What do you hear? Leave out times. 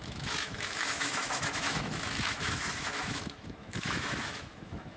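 The butt end reducer's underneath milling shaft is cutting the root flare off a log, giving long stretches of loud chipping noise that break off briefly a few times. A steady engine rumble from the machinery runs underneath.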